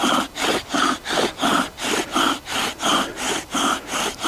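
Bow drill being worked: a wooden spindle spun by a bow's cord in a hearth board notch, rasping with each stroke of the bow at about three strokes a second. The rate and pressure are held steady now that the hearth is smoking and grinding out powder toward an ember.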